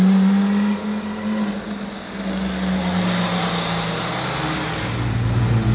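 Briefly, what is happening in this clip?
Lamborghini Aventador SV's V12 engine through a loud Capristo aftermarket exhaust, running at low revs while driving slowly.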